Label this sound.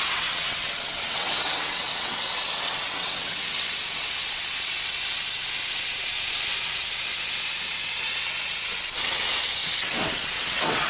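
steam locomotive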